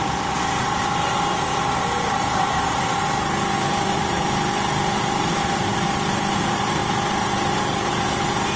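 Photocopier running steadily: an even machine hum with a thin steady tone held throughout.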